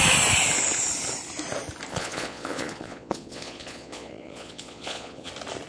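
Crinkling and rustling, loud at the start and fading over about two seconds, then scattered light clicks and softer rustles.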